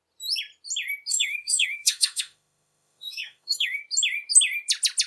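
Northern cardinal singing: two phrases, each a series of clear down-slurred whistles ending in a fast run of short notes. The second run is the longer and faster, about nine notes a second.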